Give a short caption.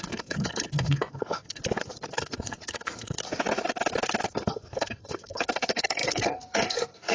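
Socket ratchet clicking and steel tools clinking against the engine's crankcase as the connecting rod cap bolts of a seized Briggs & Stratton Intek engine are worked loose.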